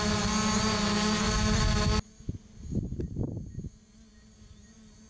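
Small quadcopter drone hovering close by, a loud steady buzz of its propellers that cuts off suddenly about one and a half seconds in. After that only a faint hum of the drone farther off, with a few brief soft sounds near the middle.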